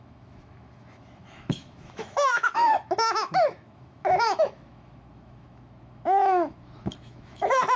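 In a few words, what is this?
baby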